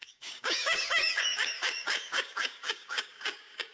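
High-pitched laughter: a quick run of giggling 'ha-ha' pulses, about four or five a second, loudest near the start and trailing off toward the end.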